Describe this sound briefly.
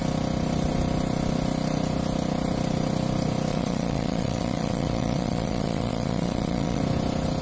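Outrigger fishing boat's engine running steadily.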